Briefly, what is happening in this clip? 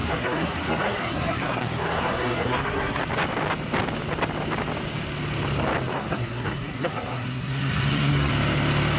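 ATV engine running steadily under way on a dirt trail, with wind buffeting the microphone.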